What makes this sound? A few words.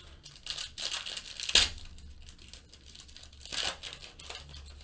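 card pack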